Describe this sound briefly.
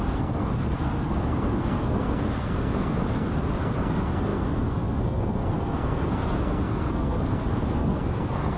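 Steady wind and road noise from a car driving at speed, with wind buffeting the microphone.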